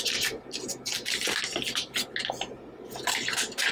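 Butter's paper wrapper crinkling as it is peeled open, with a silicone spatula squishing and scraping soft butter off the paper: irregular crackly rustles in several short spells.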